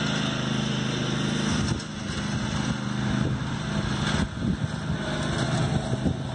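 Riding lawn mower engine running steadily while mowing. About two seconds in its steady hum weakens and uneven low buffeting on the microphone takes over.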